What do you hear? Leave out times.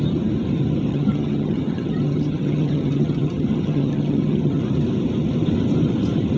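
Steady low cabin roar of a jet airliner's engines and rushing air, heard from a window seat while the plane climbs out shortly after take-off, with faint passenger voices underneath.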